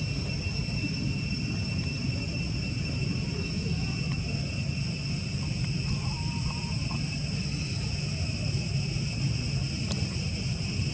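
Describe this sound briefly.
Insects droning steadily at several high pitches over a low background rumble, with a couple of faint clicks.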